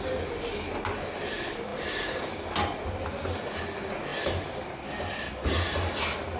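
Spatula scraping and stirring a crumbly flour dough in a metal frying pan, with a few sharp knocks of the spatula against the pan. This is flour being worked into hot liquid to form a dough.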